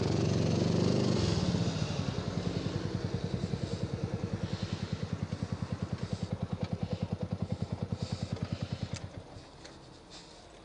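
Yamaha YZF-R125's 125 cc single-cylinder four-stroke engine idling with an even, rapid pulsing beat. It is louder for the first second and a half, then dies away about nine and a half seconds in.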